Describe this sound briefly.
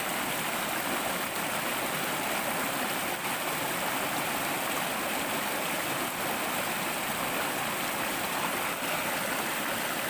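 Small rocky stream rushing steadily over boulders, an even, unbroken rush of running water.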